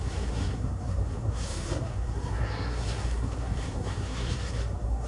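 Small electric air blower running steadily with a low hum, used to push wet acrylic pour paint across a canvas; a brief rush of air hiss comes about two seconds in.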